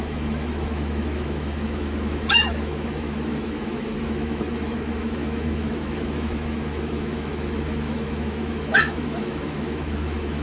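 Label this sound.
puppy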